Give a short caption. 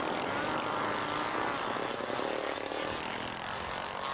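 Several racing motorcycle engines revving hard, their pitch rising and falling as the bikes accelerate, shift and brake through the corners and pass by, overlapping without a break.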